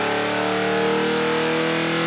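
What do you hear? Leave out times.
Holden 308 V8 with a Quadrajet four-barrel carburettor running on an engine dyno, with loud carburettor induction noise.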